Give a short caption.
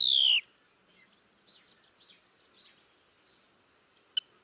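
Bird calls.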